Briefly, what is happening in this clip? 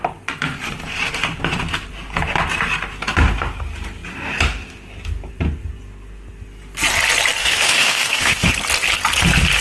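A few scattered clicks and knocks of handling.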